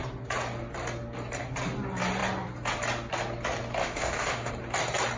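Clear plastic hamster balls rolling over the ties of a plastic toy train track, clattering in rapid, irregular clicks that are loudest about four and a half seconds in, over a steady low hum.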